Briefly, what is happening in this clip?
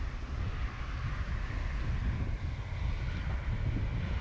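Wind and road noise on a moving motorcycle.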